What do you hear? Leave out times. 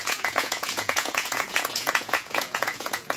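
A group of people clapping their hands in applause, starting suddenly and keeping up a dense, irregular patter of claps.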